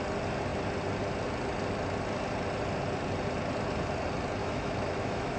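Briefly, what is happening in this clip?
Steady cockpit noise of a Boeing 737 Classic on final approach: a constant rush of engine and airflow sound with a steady low hum underneath, unchanging in level.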